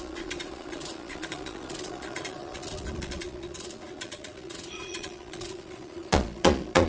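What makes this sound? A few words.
hammer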